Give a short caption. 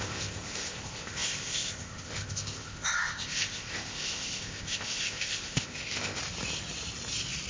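Dry grey cement crumbled and crushed by hand, a steady soft gritty crunching with powder sifting down and a few sharp clicks.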